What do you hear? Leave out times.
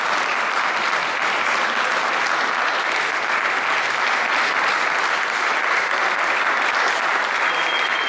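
Audience applauding.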